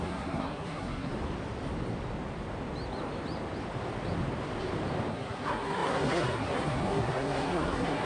On the bank, Tide and Wave
Zoom H2n MS+XY